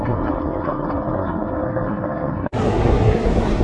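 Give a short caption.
Wind buffeting the microphone over the wash of breaking surf.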